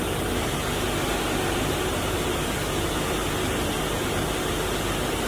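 Steady, even hiss of room tone and recording noise, with no distinct sound events.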